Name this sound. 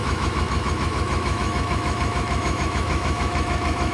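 boat engine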